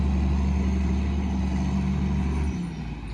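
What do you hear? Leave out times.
A John Deere farm tractor's diesel engine running steadily.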